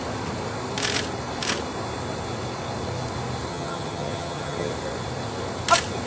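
Steady faint hiss of outdoor field ambience, broken by two brief hissy sounds about half a second apart and a louder short sound near the end.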